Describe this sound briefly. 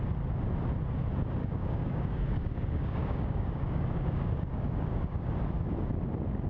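Motorcycle cruising at highway speed: wind rushing over the microphone with the engine's steady drone underneath.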